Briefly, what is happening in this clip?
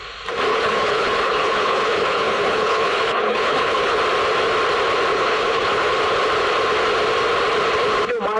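Icom IC-2730A FM transceiver with its squelch open, receiving a Space Station pass: steady loud hiss throughout.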